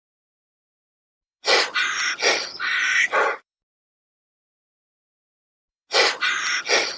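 An animal call played twice as a repeated sound clip: the same loud call of a few pulses, about two seconds long, about one and a half seconds in and again near the end, with dead silence between.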